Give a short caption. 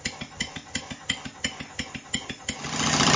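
Stuart Sirius model steam engine running on compressed air, giving a fast, even beat of exhaust puffs and mechanical clicks.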